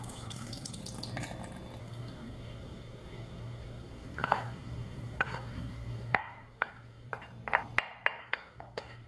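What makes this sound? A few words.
mixing bowl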